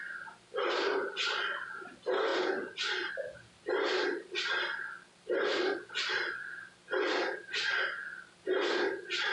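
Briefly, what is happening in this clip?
A man breathing hard in time with kettlebell swings.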